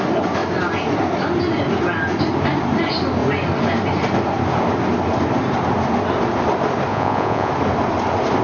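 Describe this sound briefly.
London Underground Victoria line train running, heard from inside the carriage: a loud, steady rumble and rattle of wheels and motors.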